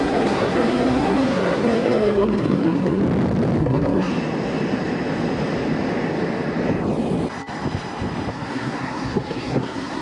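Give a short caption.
F/A-18E Super Hornet jet engines running at high power on a carrier catapult: a loud rushing noise with high whining tones that slide up and down in pitch.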